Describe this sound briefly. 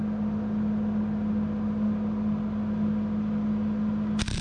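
Electric arc welding on a steel bracket.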